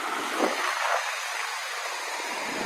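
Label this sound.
ocean waves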